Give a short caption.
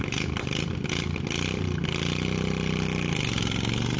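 Lawn tractor engine running, its pitch rising and falling as it is revved.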